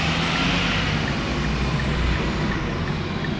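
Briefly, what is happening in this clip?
Rear-loading garbage truck with a Leach packer body running as it moves along the street, a steady low engine rumble.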